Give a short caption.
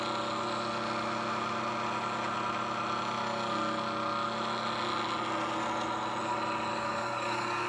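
Bench grinder running slowly while a spindle gouge is ground on its fine wheel: a steady motor hum under a rasping grinding hiss as the gouge is worked round toward a sharp point.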